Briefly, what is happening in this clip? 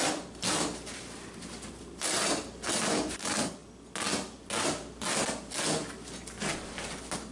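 Hooked carpet knife slicing through carpet in a series of short pulled cutting strokes.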